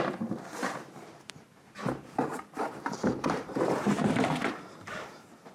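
Unpacking handling noise: cardboard carton and packing rustling and scraping as bookshelf speakers are pulled out and set down on a table, with a few light knocks.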